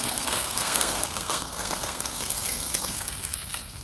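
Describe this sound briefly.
Dry dead plant stalks and leaves rustling and crackling as gloved hands pull them up and gather them, with scattered snaps.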